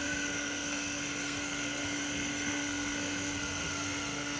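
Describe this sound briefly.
LPG forecourt dispenser pump running with a steady, even hum while gas is pumped into a vehicle's LPG tank, which is not yet full.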